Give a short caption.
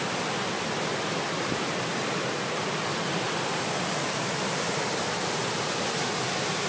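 Steady rush of water pouring through the open sluice gates and over the spillway of a small stone dam into foaming whitewater.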